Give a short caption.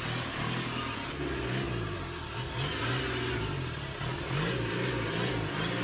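Modified Willys jeep's engine revving up and down unevenly under load as the jeep crawls up a muddy, rutted off-road trail.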